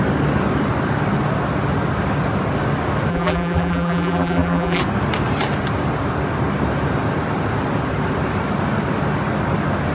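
Steady background noise with a low mechanical hum, and a few short sharp clicks about halfway through.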